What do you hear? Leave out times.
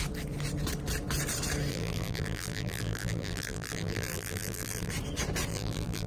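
Quick, repeated hand-rubbing strokes of a worn sheet scrubbed back and forth over a vintage Queen Barlow pocketknife's metal blades and bolsters.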